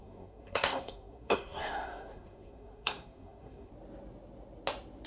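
A handful of short, sharp clicks and knocks from a threaded steel anchor bolt being set into a freshly epoxied hole in a concrete floor while tools are handled. The loudest click comes about half a second in.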